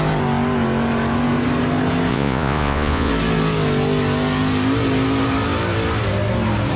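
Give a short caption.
Several dirt late model race cars running laps together, their engines overlapping and rising and falling in pitch as they lap the track.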